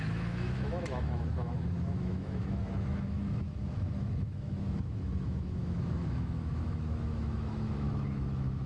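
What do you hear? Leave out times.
A vehicle's engine running as it drives.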